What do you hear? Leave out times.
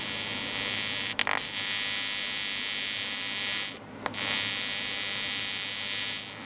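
AC TIG welding arc of a Lincoln Square Wave TIG 200 on aluminum.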